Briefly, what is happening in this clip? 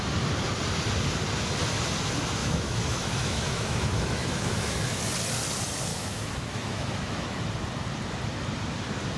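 Storm waves crashing and breaking on rocks in a gale, a continuous loud roar of surf and spray, with strong wind buffeting the microphone.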